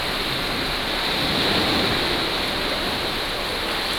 Below the house, Sound of the waves, Small fishing village
15 October 2014, 13:03